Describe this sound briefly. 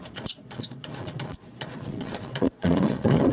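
Handling noise inside a Mitsubishi Lancer's trunk lid as the high-mounted brake light is fitted. Gloved hands rub, scrape and click against the light's plastic housing, its wiring and the sheet metal, and a nut is threaded onto the light's mounting stud by hand.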